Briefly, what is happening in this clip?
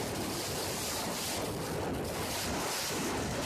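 Loud, steady wind noise battering the microphone on a moving motorcycle.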